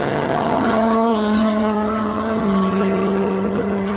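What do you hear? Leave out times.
Several cars driving hard through a racetrack bend, their engines overlapping and rising and falling in pitch as they rev and shift.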